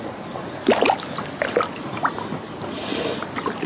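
Shallow water splashing and sloshing around a foot in a flip-flop stepping on submerged stone steps. A few short splashes come from about a second in, with a brief hissing splash near the end.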